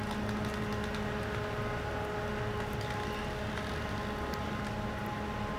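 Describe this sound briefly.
Car ferry Okesa Maru's machinery running while berthing: a steady low rumble with several held humming tones above it.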